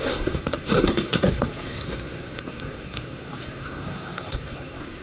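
Handling noise as the camera is moved: a quick run of rustles and clicks in the first couple of seconds, then a few faint ticks and one sharp click near the end.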